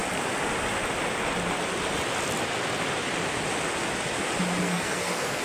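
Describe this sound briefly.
Shallow, stony river running over rocks and riffles: a steady rushing hiss.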